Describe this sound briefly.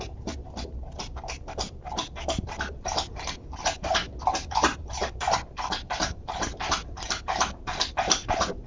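Staffordshire bull terrier eating dry dog food from a stainless steel bowl: irregular crunching and small clicks of kibble being bitten.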